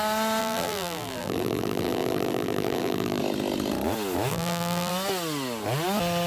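Gas chainsaw revving at full throttle and cutting slabs off the side of a log. The engine note drops and turns rough and grating while the chain is deep in the wood, then revs up and down several times and falls back near the end.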